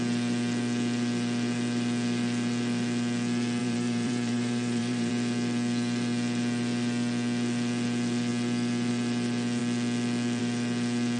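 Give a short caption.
Steady low electrical mains hum with a buzzy stack of overtones, unchanging throughout.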